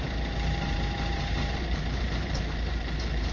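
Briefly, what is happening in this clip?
Level-crossing barrier booms rising.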